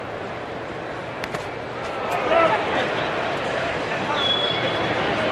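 Ballpark crowd murmur with faint scattered voices, swelling slightly from about one and a half seconds in; a brief high tone sounds near the end.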